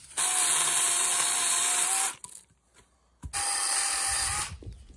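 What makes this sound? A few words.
power tool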